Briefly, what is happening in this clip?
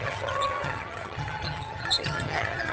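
Basketball dribbled on a hardwood arena court amid on-court game sounds.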